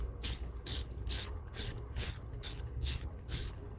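Hand ratchet wrench clicking as it backs out an anode cover bolt on an outboard's cylinder head: about ten quick ratcheting rasps, roughly three a second, that stop shortly before the end.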